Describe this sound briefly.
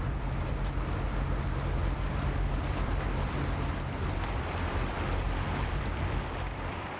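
Wind buffeting the microphone over the wash of open water around a boat.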